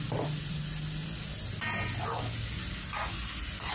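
Shelled ambal shellfish stir-frying in a metal wok: a steady sizzle, with a metal spatula scraping against the pan about five times.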